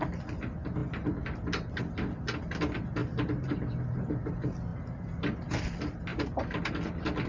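Backyard hens clucking softly in short low notes, amid many quick taps and clicks, over a steady low hum.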